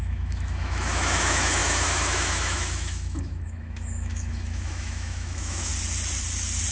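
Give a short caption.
Mini dumper's engine running steadily as its skip tips.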